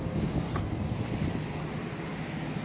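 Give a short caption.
City street traffic: cars running along the street, with a steady low engine hum through most of it and a few faint ticks.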